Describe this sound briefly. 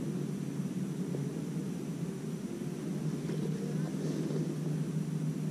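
Bow-mounted electric trolling motor humming steadily.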